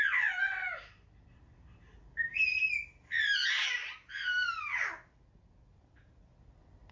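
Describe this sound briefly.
A baby's high-pitched vocal sounds.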